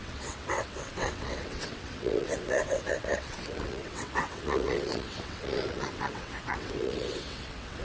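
Pilot Varsity fountain pen nib scratching faintly on paper in many short strokes, drawing small stars and a moon.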